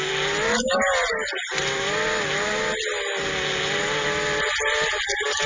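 Quadcopter drone's motors and propellers whining, the pitch dropping, rising again about a second in, then holding fairly steady as the throttle changes. Heard from the drone's own onboard camera, with the audio cutting out in several short gaps.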